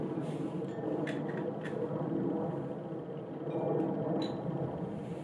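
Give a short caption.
A low rumbling noise that swells and fades.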